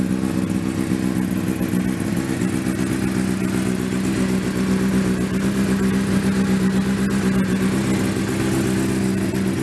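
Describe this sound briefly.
Honda CBR600RR's inline-four engine running steadily at a constant speed through an Arrow aftermarket silencer.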